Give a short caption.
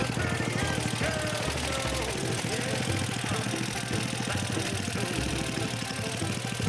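Small single-cylinder Briggs & Stratton lawn-mower engine running with a rapid firing beat, driving an off-road go-kart as it crawls over rocks and brush.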